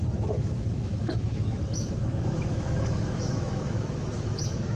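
Steady low rumble of distant motor traffic, with one sharp click a little after a second in and two short, high chirps about two and a half seconds apart.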